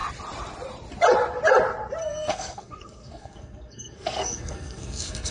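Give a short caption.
Dogs barking: a few short barks.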